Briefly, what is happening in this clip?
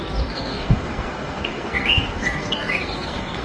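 Light-vented bulbul (Chinese bulbul) singing.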